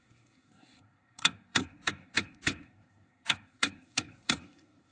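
Sharp metallic taps, about three half a second in two runs of five and four with a short pause between: a metal socket extension knocking the transmission shift cable's end onto its pin on the steering column until it seats.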